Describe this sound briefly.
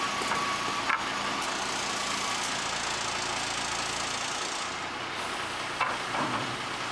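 Boom truck's engine running steadily to power its crane during a lift.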